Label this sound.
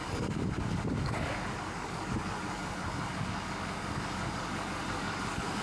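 diesel engine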